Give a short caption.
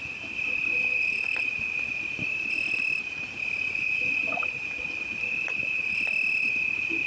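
Steady, unbroken high-pitched trilling of crickets at night.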